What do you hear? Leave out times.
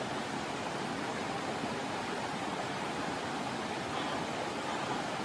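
Rocky stream rushing over boulders: a steady, even rush of water that does not change.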